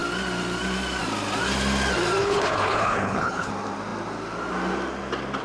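A large touring motorcycle's engine pulling away and accelerating, its note rising in pitch about one and a half to two and a half seconds in, then fading as the bike rides off down the street.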